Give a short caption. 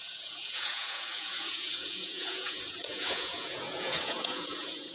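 Dried fish frying with green chillies and onion in a blackened karahi, sizzling steadily, while a metal spatula stirs and scrapes it, knocking against the pan in frequent short clicks.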